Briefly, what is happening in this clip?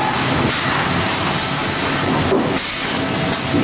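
Sawmill machinery running: a steady, loud industrial din of log conveyors and chain decks.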